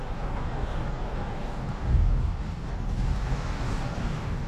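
Wind buffeting the microphone: a steady rushing noise with a low rumble that swells briefly about two seconds in.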